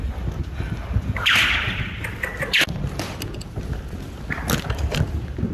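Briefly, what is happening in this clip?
Hoofbeats of a young Korean warmblood filly moving on sand footing, over a steady low rumble. A few sharp cracks are scattered through.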